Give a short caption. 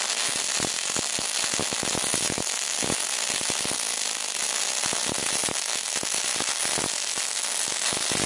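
MIG welding arc from a Hitbox Multimig 200 Syn in spray transfer at about 21 volts.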